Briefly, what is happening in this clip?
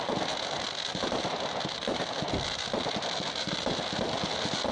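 Aerial fireworks going off: a continuous dense crackling from bursting crackle stars, broken by frequent sharp pops and bangs.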